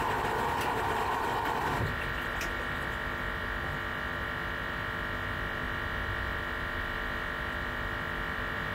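Two Beko front-loading washing machines mid-cycle: a steady hiss of water flowing in stops abruptly about two seconds in, leaving the machines' quieter steady hum.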